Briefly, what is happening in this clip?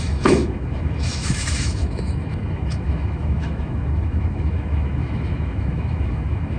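Hands squeezing and working a small plastic glue bottle whose glue is slow to come out.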